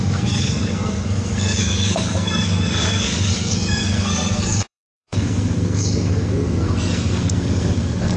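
Outdoor ambience of many short, high chirping animal calls over a steady low hum. The sound drops out completely for about half a second a little after four and a half seconds in.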